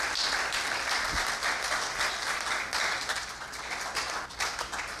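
Congregation applauding, the clapping thinning out and dying away toward the end.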